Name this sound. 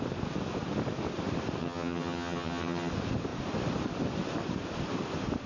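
wind and surf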